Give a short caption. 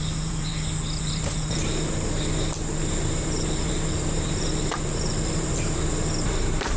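Insects chirping steadily in high, pulsing tones, with a low steady hum underneath. A few knocks and thumps from gear being handled at the vehicle.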